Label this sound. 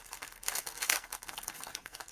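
card pack wrapper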